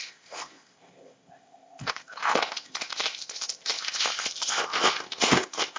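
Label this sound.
foil wrapper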